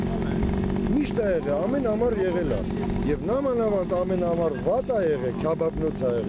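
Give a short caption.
People's raised voices in a heated argument, several overlapping, over a steady low mechanical hum.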